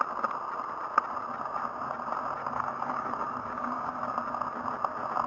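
A racing handbike rolling along a village road, heard from a camera mounted on the bike: a steady hiss of tyres and air with scattered sharp clicks and rattles from the frame and drivetrain.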